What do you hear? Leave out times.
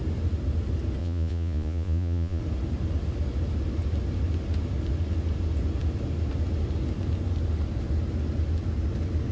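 Steady cabin noise inside an Embraer 145 regional jet descending on approach.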